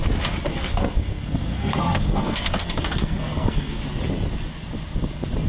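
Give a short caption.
Jeep Wrangler engine working at low speed as it crawls up a rock ledge, with scattered sharp knocks and crunches of tyres on rock and gravel, and wind on the microphone.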